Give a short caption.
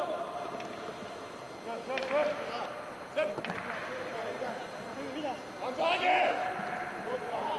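Football match with no crowd.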